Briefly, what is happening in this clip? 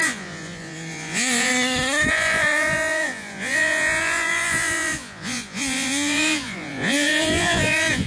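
Small nitro engine of an HPI Savage RC monster truck revving up and down as it is driven.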